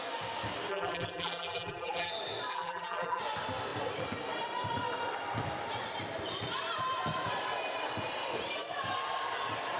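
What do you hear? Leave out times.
A basketball bouncing again and again on a wooden court during play, amid players' and spectators' voices calling out, echoing in a large sports hall.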